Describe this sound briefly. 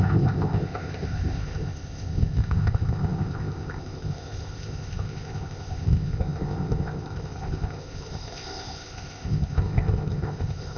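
Scuba diver breathing through a regulator underwater.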